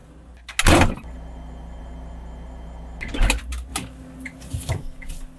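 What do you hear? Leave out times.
Refrigerator door and shelf sounds.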